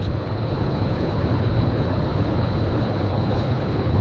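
Steady rushing noise of wind on the camera microphone and water around the kayak, with irregular low rumbling and a faint steady high whine.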